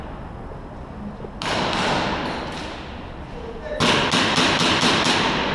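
A quick run of six sharp knocks, about four a second, starting about four seconds in and echoing in a large concrete hall, after a stretch of indistinct noise.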